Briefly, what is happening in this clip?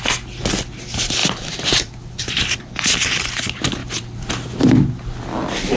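Sheets of printer paper being handled and flipped through by hand: irregular crisp rustles and snaps, with a faint steady hum beneath.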